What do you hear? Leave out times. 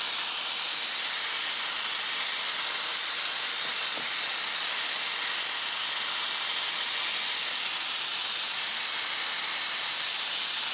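Handheld electric power tool worked against the axe head. It runs in a few short spurts.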